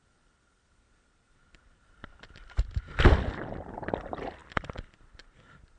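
Sea water splashing and gurgling around a camera as a swimmer moves through the surface, starting about two seconds in. It is loudest around the middle, with several sharp knocks, then dies away.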